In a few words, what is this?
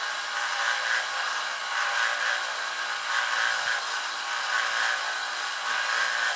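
belt grinder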